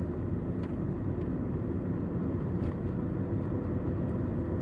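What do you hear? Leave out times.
A car driving along a highway, heard from inside the cabin: steady engine and road noise with a faint steady whine.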